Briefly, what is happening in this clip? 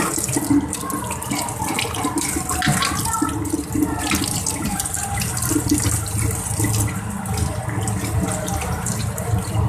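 Tap water running onto raw mango pieces in a stainless steel colander while a hand tosses them, a steady splashing with scattered knocks of the pieces against the metal. It starts after a brief silence.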